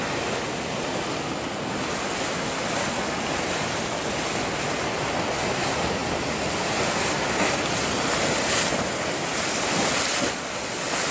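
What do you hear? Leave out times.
Sea surf and breaking waves rushing steadily.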